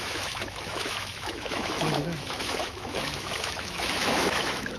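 Footsteps wading through shallow seawater, the water sloshing in uneven swishes.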